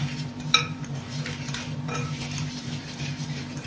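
A metal fork clinking lightly against a ceramic bowl while stirring melted butter and sugar. There are a handful of faint clinks, the clearest about a second in, over a steady low hum.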